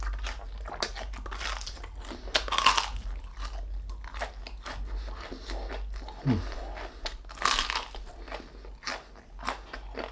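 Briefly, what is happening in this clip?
Close-up crunching and chewing of crispy deep-fried pork knuckle skin: irregular sharp bites and crunches with wet chewing in between.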